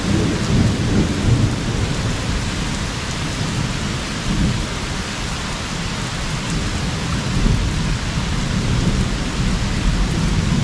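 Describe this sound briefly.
Steady rain hissing throughout.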